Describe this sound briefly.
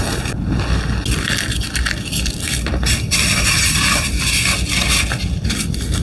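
Hands crumbling and crushing blocks of reformed gym chalk into loose powder.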